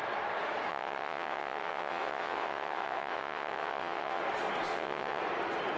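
Steady din of a ballpark crowd, many voices blended into an even wash of noise.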